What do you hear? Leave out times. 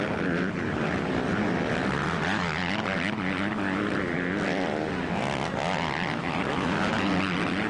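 Several motocross bikes' engines revving hard as the bikes race around the dirt track. The pitch rises and falls constantly as the riders open and close the throttle over the jumps and through the turns.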